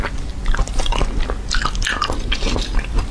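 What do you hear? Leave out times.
A person biting and chewing red prawns, with the crackle of prawn shells being pulled apart by hand: many small wet clicks and crunches.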